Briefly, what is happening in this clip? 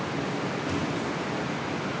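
Steady rushing noise of a confectionery factory floor, an even hiss with no distinct machine rhythm or tone.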